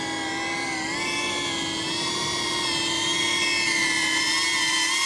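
iFlight Protek 25 cinewhoop's brushless motors and ducted propellers whining steadily, getting louder as the drone flies in low toward the pilot. It is on a nearly drained battery, and faint short beeps of its low-battery alarm come about once a second.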